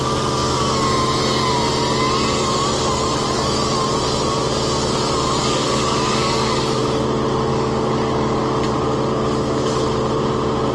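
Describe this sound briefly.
An engine running steadily at one constant speed.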